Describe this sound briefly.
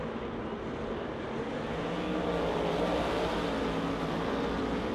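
A field of Super Sportsman winged sprint cars' V8 engines running hard around the dirt oval, several engines at once with pitch rising and falling as they go through the turns.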